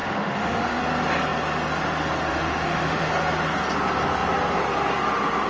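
Diesel engine of a large Volvo wheel loader with a log grapple, running steadily as the machine carries a load of logs.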